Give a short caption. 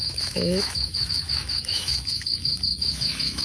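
Insect chirping steadily: a high, rapid, evenly pulsed trill.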